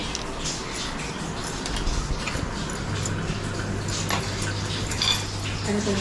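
Steel spoon scraping and clinking against a steel bowl as Eno fruit salt is worked into dhokla batter, with two sharper clinks in the second half. A low steady hum comes in about halfway.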